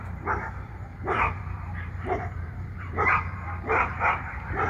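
A dog barking repeatedly in short, irregularly spaced barks.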